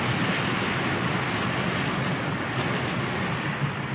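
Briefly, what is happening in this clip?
Steady rushing of floodwater flowing through flooded streets, mixed with rain and wind on the microphone, with a low steady hum underneath.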